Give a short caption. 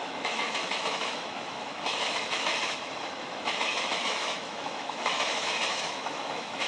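Freight train boxcars rolling past, their steel wheels clattering over the diamond crossing.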